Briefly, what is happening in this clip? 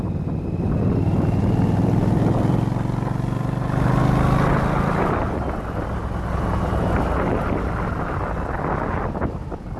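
Yamaha Virago XV1100's V-twin engine running under way, with wind rushing over the microphone.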